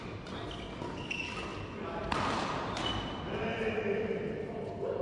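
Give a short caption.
Badminton doubles rally: rackets striking the shuttlecock in sharp, irregularly spaced cracks, echoing in a large sports hall, over a background of voices.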